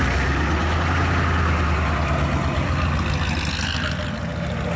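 Ford pickup truck's engine running at low revs close by, then easing off a little as the truck pulls away.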